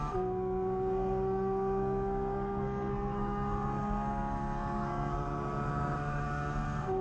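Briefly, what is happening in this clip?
Porsche 718 Cayman GT4 RS's naturally aspirated 4.0-litre flat-six at full throttle, heard from inside the cabin, its pitch climbing steadily through the gears.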